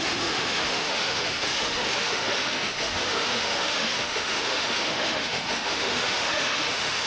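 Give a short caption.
Diesel-hauled passenger train passing close by.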